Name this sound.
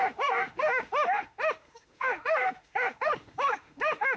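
dog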